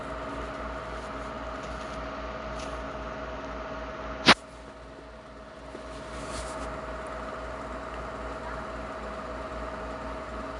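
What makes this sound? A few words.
hum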